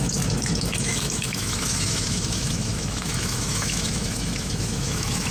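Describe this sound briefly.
Batter-dipped prawns frying in hot oil for tempura.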